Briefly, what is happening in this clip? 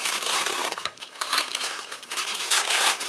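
Tissue paper packing crinkling and rustling as hands pull it back inside a cardboard box, in quick irregular crackles.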